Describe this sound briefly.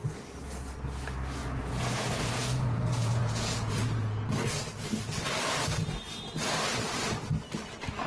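Cardboard carton flaps being opened and cardboard boxes of firecrackers rustling, scraping and sliding against each other as they are handled, with a few sharp knocks.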